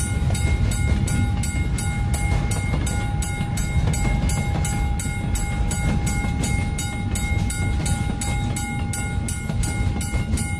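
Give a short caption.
Recorded sound of a running train.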